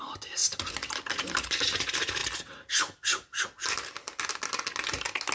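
Fast, close-up whispering mixed with a rapid run of clicking and tapping sounds right at the microphone, a deliberately hurried ASMR trigger.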